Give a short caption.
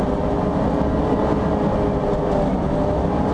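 Mazda MX-5 race car's engine heard from inside the cabin, its pitch rising and falling as it revs through the gears under hard driving, over a steady low rumble of road and wind noise.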